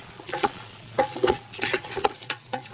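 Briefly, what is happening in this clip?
Wooden spoon stirring duck pieces in a large aluminium pot, knocking and scraping against the pot in quick, irregular clatters, some with a brief metallic ring.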